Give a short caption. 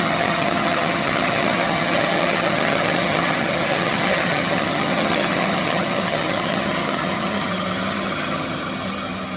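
Claas Lexion combine harvesting wheat and unloading on the go into a tractor-drawn grain cart running alongside: the diesel engines, threshing and unloading auger together make a loud, steady mechanical drone with several steady hum tones.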